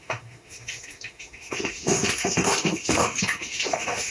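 Raw, seasoned chicken breasts squished and slapped together by hand in a plastic container, wet irregular squelches that start about one and a half seconds in, with a plastic lid pressed onto the container near the end.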